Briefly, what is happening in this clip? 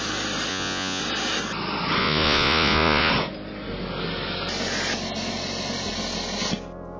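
Match heads burning inside Fanta cans mounted on a toy skateboard, jetting fire and smoke out of the cans.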